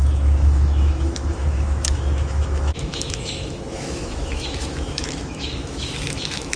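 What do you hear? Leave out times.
Birds chirping in woodland.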